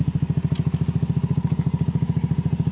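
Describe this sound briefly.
Honda S-Wing 125 scooter's single-cylinder four-stroke engine running through a Turbo Kits exhaust with the baffle removed.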